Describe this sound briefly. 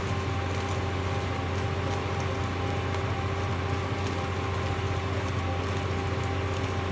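Mobile flash-butt rail welding machine running with a steady, unchanging drone and hum.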